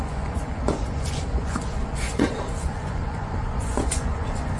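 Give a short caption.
Tennis ball struck by rackets and bouncing on a hard court during a rally.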